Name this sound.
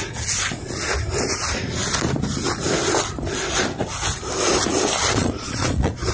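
footsteps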